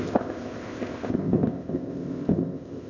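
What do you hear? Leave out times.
Rain falling steadily.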